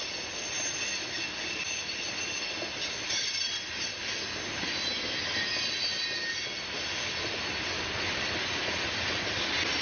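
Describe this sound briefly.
Long coal train's cars rolling past on the rails: a steady rumble of wheels with a continuous high-pitched wheel squeal.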